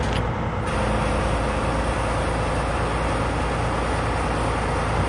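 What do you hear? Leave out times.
Wrecker's diesel engine running steadily, a constant low hum, as it powers the boom and winch.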